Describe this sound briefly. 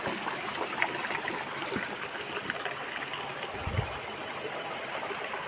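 Water rushing and splashing steadily, with a few brief knocks over it.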